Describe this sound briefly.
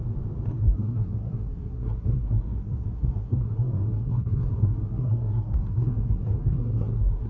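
Car driving at about 30 mph, heard from inside the cabin: a steady low rumble of road and engine noise.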